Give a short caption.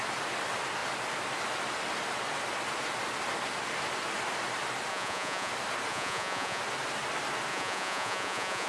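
Steady rain falling, a dense, even hiss with no single drops or gusts standing out.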